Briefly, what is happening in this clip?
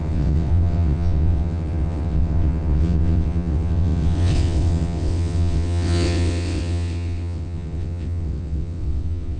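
Low, steady engine and road rumble inside a car driving slowly along a street.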